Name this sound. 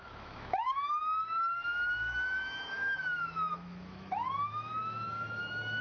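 siren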